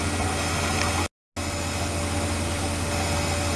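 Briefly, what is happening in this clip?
Flow-through ultrasonic cleaning tank running with its water circulated by a pump.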